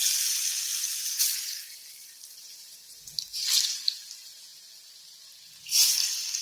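Hot oil sizzling in a kadhai as slices of steamed colocasia-leaf roll (patra) are dropped in one at a time for shallow frying. The sizzle starts suddenly and flares up with each new piece, about four times, dying down between.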